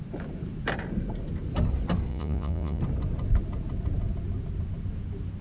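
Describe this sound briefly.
A low rumble runs steadily throughout.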